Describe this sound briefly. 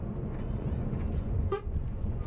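Scania bus engine and drivetrain accelerating under automatic transmission, heard from inside the cabin as a steady, loud low rumble with road noise.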